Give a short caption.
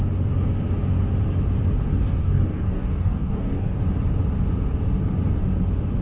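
Steady road and engine drone inside a diesel pickup's cab at highway speed, with a low hum.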